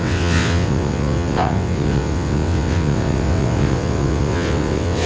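A spoon scooping powdered spice from a plastic container, making a few light clicks and scrapes, over a steady rushing noise.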